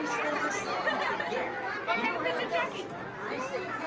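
Many voices talking at once: the overlapping chatter of a party crowd, no single speaker clear.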